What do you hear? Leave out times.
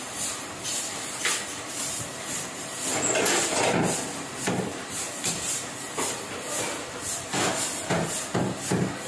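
Heidelberg offset printing press running with a steady, rhythmic clatter.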